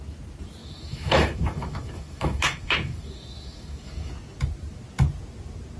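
Light taps and clicks of fingers on a desk lamp's touch-control base: one sharper tap about a second in, a quick run of taps just after, and two single taps near the end.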